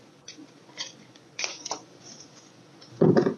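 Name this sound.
scissors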